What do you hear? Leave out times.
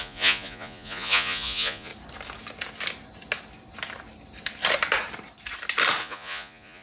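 Paper packets of powdered chicken gravy mix being torn open, crinkled and shaken out, in irregular short rustles and crackles.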